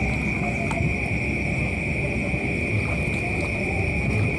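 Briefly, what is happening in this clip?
A steady high-pitched chorus of night insects over the low rumble of wind on the microphone, with small splashes and rustles from wading through shallow water.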